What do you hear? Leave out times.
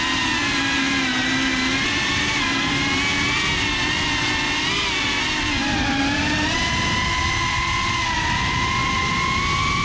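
Four-motor GEPRC CineLog 35 cinewhoop drone with ducted 3.5-inch propellers, its motor and prop whine picked up by its own onboard GoPro, over a rush of air. The pitch shifts with the throttle.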